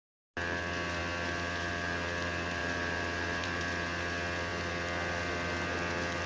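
Portable fire pump engine running at a constant speed, a steady mechanical drone feeding the fire hose. It starts suddenly about half a second in.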